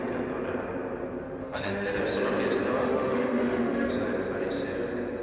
Calle Santo Domingo, Santo Domingo de Silos, Burgos, Spain - Misa de Monesterio de Santo Domingo de Silos, 1
Excerpt from a morning service performed by Gregorian monks at the Monesterio de Santo Domingo de Silos, in the Picos d'Urbión, Spain.
Covarrubias, Castilla y León, España, 17 September 2020